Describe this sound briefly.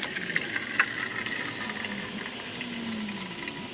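Battery electrolyte (dilute sulphuric acid) pouring out of the vents of an upturned lead-acid car battery into a plastic tub. The stream is steady.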